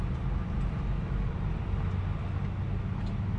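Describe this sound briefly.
DAF truck's diesel engine running as the truck moves slowly, heard inside the cab.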